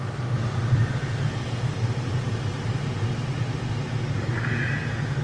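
Air rushing over the canopy inside the cockpit of a Pilatus B4 glider as it spins, a steady low rumble under a hiss, with a short higher rush near the end.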